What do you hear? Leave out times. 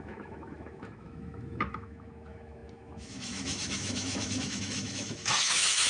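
Pressure cooker letting off steam.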